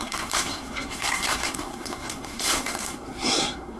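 Pokémon trading cards being handled and set down: rustling and crinkling, with scattered light clicks and a longer swish near the end.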